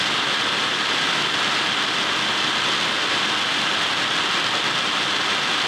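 Steady, even background hiss with no distinct events: no ball bounces, shoe squeaks, whistles or voices stand out.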